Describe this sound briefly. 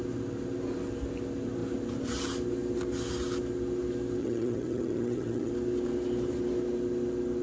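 Yarn being drawn through crocheted fabric with a yarn needle as an ear is sewn on.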